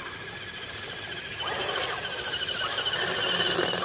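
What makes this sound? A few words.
RC truck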